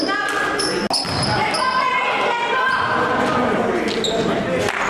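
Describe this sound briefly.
Live basketball game on a gym hardwood floor: a basketball bouncing, sneakers squeaking and players calling out, all echoing in a large hall.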